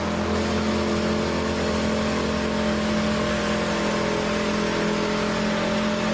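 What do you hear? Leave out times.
Pickup truck engines running hard under load while pulling a weight-transfer sled on a dirt track.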